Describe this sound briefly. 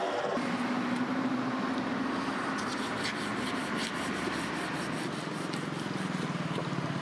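Steady outdoor din of running vehicle engines.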